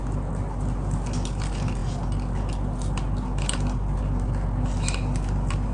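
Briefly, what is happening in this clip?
Stiff plastic craft wire rubbing and clicking as the strands are pulled through and tied into a knot.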